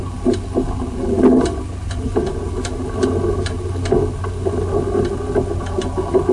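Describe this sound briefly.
Sewer inspection camera's push cable being pulled back through a drain line: irregular clicks and knocks over a steady low hum.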